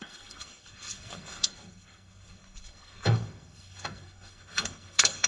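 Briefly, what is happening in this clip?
Scattered metallic clinks and knocks of an alternator and its mounting bolts being handled and fitted to the bracket on the engine.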